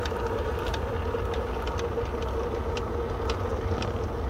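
Radio-controlled crawler running quietly: a faint steady hum with thin, irregular light clicks, roughly two a second.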